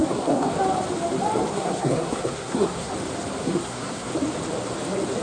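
Several people's voices talking at a distance, overlapping and indistinct, over a steady rushing hiss.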